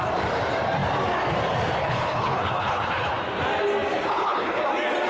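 A group of people running on a sports-hall floor, many footfalls thudding, with voices calling out over them. The footfalls thin out about three and a half seconds in as the runners slow down.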